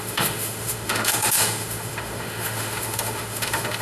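Hand tools and metal clips clicking and scraping against a truck's steel frame rail as brake-line clips are worked loose: a few sharp clicks in the first second and a half, then faint scattered ticks, over a steady low hum.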